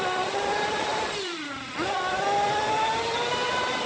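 Small nitro engine of an RC car running fast on a stand while it is being tuned, a high whine. The revs climb slowly, drop away about one and a half seconds in, pick up again around two seconds and climb until they fall off at the very end.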